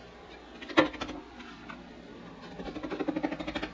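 Screen-printing tools being handled on a printing screen and frame: a sharp knock about a second in, then a fast rattling run of small clicks near the end as ink is worked along the screen's edge.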